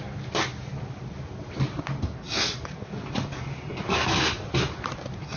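Scattered clicks, knocks and clatter of brewing gear being handled and set down on a stainless steel counter, with the loudest, longer clatter a little before four and a half seconds in.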